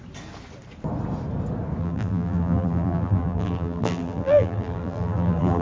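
Wind rumbling on the microphone at a baseball field, starting abruptly about a second in. About four seconds in, a single sharp pop of a pitch into the catcher's mitt, followed at once by a short, loud shouted call that rises and falls, the loudest sound.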